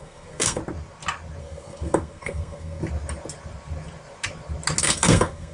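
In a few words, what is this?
ink pad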